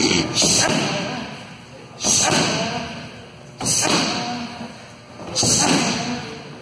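Punches and a kick smacking into Muay Thai focus mitts and Thai pads: four sharp slaps about a second and a half apart, each led by the striker's short hissing exhale.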